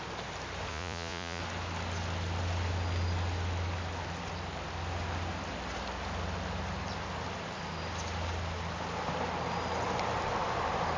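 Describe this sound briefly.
River Spey flowing over shallow, broken riffles: a steady rush of water.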